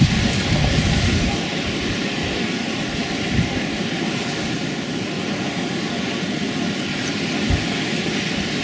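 Steady outdoor background noise with a few faint steady hum tones, and a low rumble of wind on the microphone in the first second or so.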